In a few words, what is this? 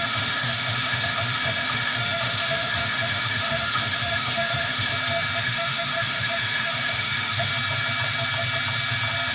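3D printer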